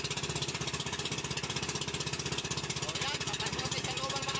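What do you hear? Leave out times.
Outrigger fishing boat's engine running steadily under way, loud and constant, with a man's voice faintly heard over it.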